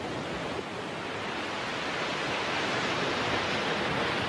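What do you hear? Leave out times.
Surf breaking and washing up a sandy beach: a steady hiss of water that swells and ebbs with each wave.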